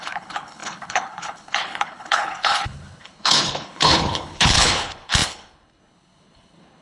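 Rapid light metallic clicking while the bracket's bolt is worked by hand, then a Makita 18V cordless impact wrench hammering the bolt tight in three or four short bursts, stopping about two seconds before the end.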